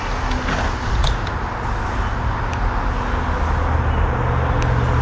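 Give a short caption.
Bicycle rolling along a paved trail, with wind rumbling on the microphone and tyre hiss, and a few light clicks.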